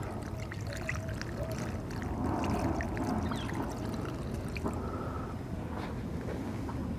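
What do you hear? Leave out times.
Diesel fuel pouring from a plastic jug into a new spin-on fuel filter, filling it before it is fitted.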